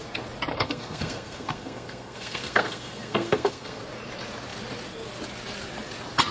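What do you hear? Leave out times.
Irregular metallic clinks and knocks of cast-iron bungeoppang moulds and a metal pick as fish-shaped buns are turned out and set on a steel rack, over a steady hiss.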